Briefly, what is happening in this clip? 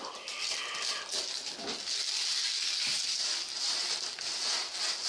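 Plastic packaging crinkling and rustling as a new angle grinder is unwrapped.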